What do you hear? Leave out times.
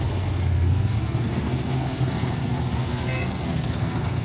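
Engine of a Hägglunds articulated tracked carrier running steadily under load as it drives through deep mud, its pitch wavering slightly.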